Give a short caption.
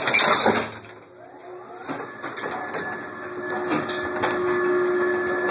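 Metallic clanks from the elevator's collapsible brass cage gate.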